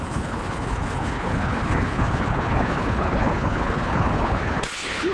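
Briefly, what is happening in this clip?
A lit 'water duck' (水鴛鴦) firecracker fizzing on concrete.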